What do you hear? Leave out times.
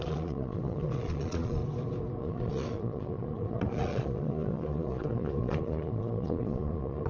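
Steady indoor background hum with a few faint clicks and taps from a metal spoon and stainless steel food containers being handled.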